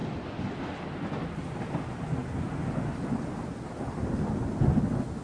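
Thunderstorm sound: steady rain with rolling thunder. It comes in suddenly, and the thunder swells louder about four and a half seconds in.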